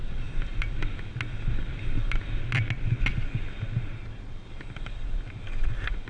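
Identiti Krisis MX 24-inch BMX race bike riding a pumptrack: tyres rolling on asphalt with a low rumble and a hiss, broken by sharp rattling clicks from the bike, most of them around the middle and one near the end. The hiss drops away about halfway through and the sound grows quieter near the end.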